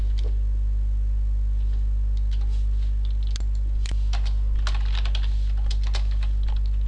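Computer keyboard keystrokes: a few scattered clicks, then a quicker run of typing from about halfway, over a steady low electrical hum.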